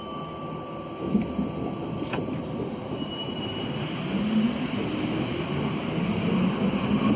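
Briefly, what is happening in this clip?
Alsthom NS 74 rubber-tyred metro train departing.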